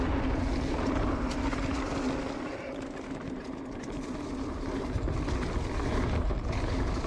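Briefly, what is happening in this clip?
Wind rushing over the camera microphone as a mountain bike descends a leaf-covered dirt trail, the tyres rolling and the bike rattling over bumps, with a steady hum underneath.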